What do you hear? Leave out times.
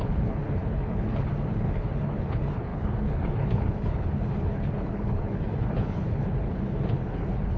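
Steady road and engine rumble inside a car's cabin while driving on wet pavement, with occasional faint ticks.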